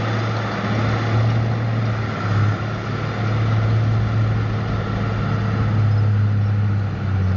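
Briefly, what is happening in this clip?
Large diesel engine of a heavy earthmoving machine working steadily.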